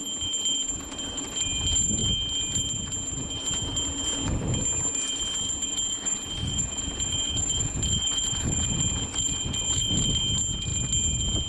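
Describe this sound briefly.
Trail bell on a mountain bike ringing and jingling steadily as the bike descends, over a shifting low rumble from the rolling bike on the dirt trail.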